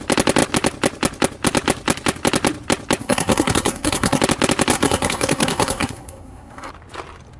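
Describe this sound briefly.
Planet Eclipse Etha 2 paintball marker firing on compressed air, shot after shot in rapid semi-automatic strings.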